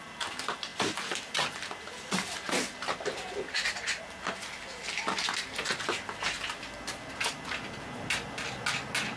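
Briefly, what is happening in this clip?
Irregular sharp clicks and crackles of fuel and paper being handled at a charcoal-and-wood hearth, with no steady rhythm, as the fire is made ready for lighting.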